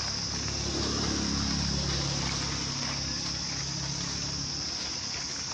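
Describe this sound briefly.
Steady high-pitched chorus of insects, with faint crackles of dry leaves.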